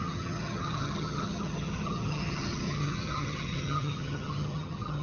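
Steady low rumble of a running motor vehicle, holding even without sudden changes.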